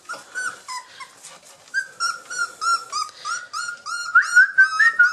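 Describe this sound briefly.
23-day-old Border Collie puppies whimpering.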